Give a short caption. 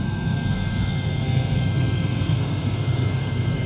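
Small liquid-circulation pump running steadily, pumping water through tubing into a stainless ultrasonic tank.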